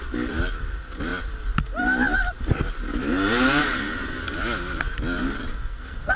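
KTM dirt bike engine revving up and down under throttle while riding a trail, its pitch rising and falling every second or so and climbing highest around the middle. A couple of sharp knocks sound about one and a half to two and a half seconds in.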